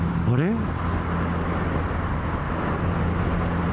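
Kawasaki Z900RS inline-four engine running at steady cruising revs, a constant low hum mixed with road and wind noise.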